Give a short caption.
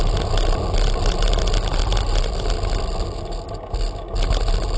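A bicycle rolling over cobblestones, heard as a steady rumble and rattle of vibration shaking the mounted camera.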